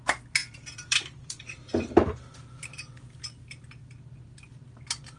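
Metal clicks and clinks as a Zorro single torch butane insert is tried for fit in a Zippo 35 lighter case. There are several sharp separate clicks and a short scrape about two seconds in.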